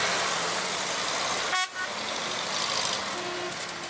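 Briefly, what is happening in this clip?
GAZ-66 truck engine revving hard in deep mud.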